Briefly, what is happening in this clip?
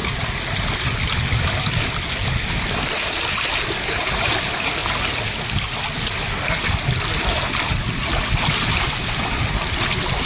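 Water sloshing and lapping at a rocky lake edge, under an uneven low rumble of wind on the microphone.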